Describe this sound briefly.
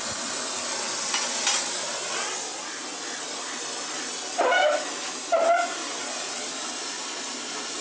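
Gas brazing torch hissing steadily as it heats a cast-iron bearing hub for a braze repair.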